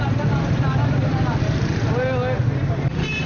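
A motorcycle engine runs steadily close by, under the overlapping chatter of a crowded market street.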